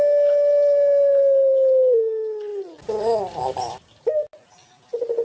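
Puter pelung (ringneck dove, Streptopelia risoria) giving its long drawn-out coo. A loud steady note steps down and slides lower about two seconds in, then breaks into a rough warbling 'gerukk-kwokk' ending about three seconds in. After a short clipped note and a brief pause, the next coo starts near the end.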